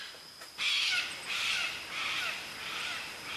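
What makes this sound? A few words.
parrot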